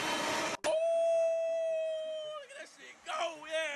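Countertop blender running on a batch of spinach: a short burst of noise, then a steady whine for about two seconds that dips and cuts off.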